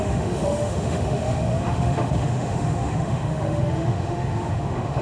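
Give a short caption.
Kobe Electric Railway train running, a steady rumble with a whine that rises slowly in pitch, and a few clicks of the wheels over the rail joints.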